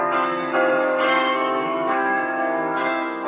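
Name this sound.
bell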